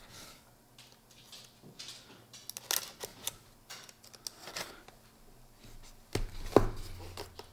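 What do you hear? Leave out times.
Blade of an OZ Machine Co. Roosevelt folding knife slicing through packing tape and cardboard along a box's seams, in short scraping cuts and clicks.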